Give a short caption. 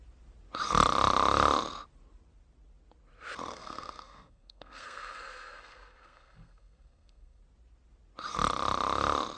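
Slow, heavy breathing.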